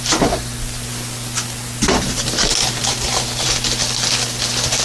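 Packing being handled: a styrofoam insert lifted out and the cardboard flap of a laptop box moved, giving a few scattered knocks and scrapes, the loudest about two seconds in. A steady low hum sits underneath.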